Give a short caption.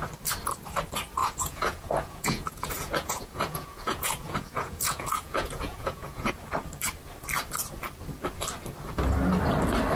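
Close-miked chewing of fried rice and cabbage salad eaten by hand: a steady run of wet mouth clicks and smacks, with some crunch.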